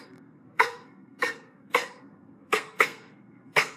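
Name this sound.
cough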